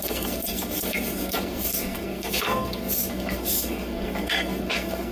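A wooden spatula is stirring and scraping lobster meat in butter in an enameled cast-iron skillet. It gives about eight irregular light knocks and scrapes against the pan.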